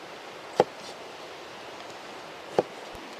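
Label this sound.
knocking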